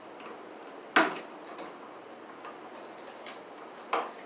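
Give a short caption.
Scattered sharp clicks and lighter ticks from hand tools working electrical wire and a receptacle: pliers on the wire ends and a screwdriver on the receptacle's terminal screws.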